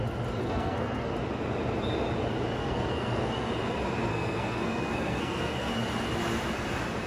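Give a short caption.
R160 subway train pulling into an underground station and slowing along the platform.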